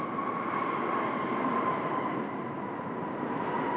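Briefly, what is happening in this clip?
Steady jet-engine noise from an Airbus A321neo, broken by two abrupt cuts.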